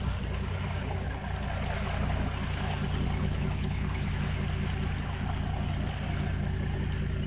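Fishing charter boat's engine running steadily, a constant low hum.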